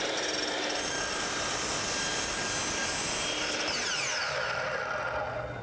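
Milwaukee compound miter saw running at full speed as its blade cuts through painted chair rail molding at 45 degrees. About four seconds in the trigger is released and the motor winds down with a falling whine.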